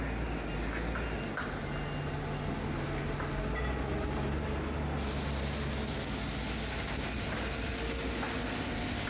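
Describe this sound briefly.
Diesel engines of Caterpillar 924H and 914K wheel loaders with log grapples running as the machines drive, a steady low rumble with a few light knocks.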